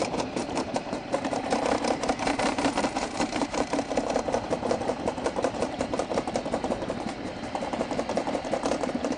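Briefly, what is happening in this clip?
Summer bobsleigh sled running fast down a metal trough track, a continuous rapid rattling rumble.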